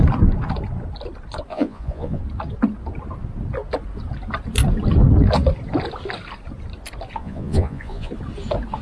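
Small waves lapping and slapping against an aluminum bass boat's hull, with louder surges at the start and about four and a half seconds in. Scattered light clicks and knocks throughout.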